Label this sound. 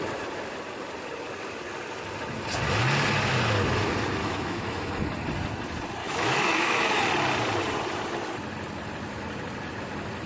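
car engine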